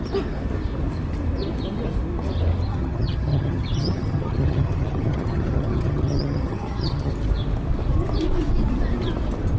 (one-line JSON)
{"title": "Rynek Kosciuszki, Bialystok, Poland - main square ambience", "date": "2013-05-24 09:37:00", "latitude": "53.13", "longitude": "23.16", "altitude": "141", "timezone": "Europe/Warsaw"}